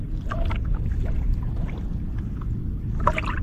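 Steady low rumble of wind and choppy sea water around a small boat, on an action camera's microphone, with a few short faint clicks and squeaks, the loudest cluster about two and a half seconds in.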